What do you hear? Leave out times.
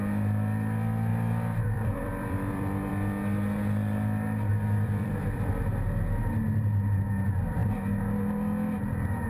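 Porsche Cayman S race car's flat-six engine heard from inside the cabin at race pace, loud and hard-driven. Its pitch climbs under acceleration and drops off repeatedly through the laps as it shifts gears and slows for corners.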